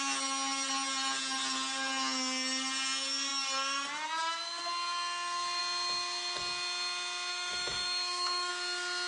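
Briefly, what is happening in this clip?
Cordless rotary tool with a cut-off wheel spinning up to a steady high whine, cutting a black tool-cart trim strip.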